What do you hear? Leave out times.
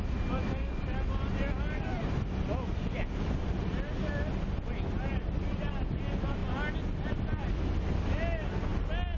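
Loud, steady rush of slipstream wind and engine noise through the open door of a small jump plane in flight, with voices raised over it and partly buried beneath it.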